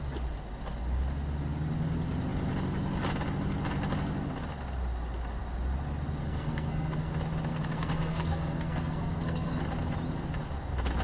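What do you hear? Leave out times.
Car engine and road noise heard from inside the cabin. The engine pitch rises and falls several times as the car speeds up and eases off.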